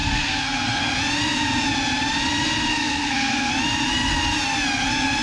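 Geprc Cinelog35 6S cinewhoop's brushless motors and ducted propellers whining steadily, the pitch wavering gently with small throttle changes as it cruises. Heard from a GoPro mounted on the drone itself.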